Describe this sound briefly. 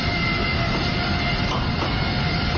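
Desktop gaming PC's cooling fans running very loud, like a jet engine: a steady rushing whoosh with a few faint constant whining tones through it.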